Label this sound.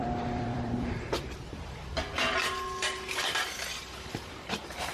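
motor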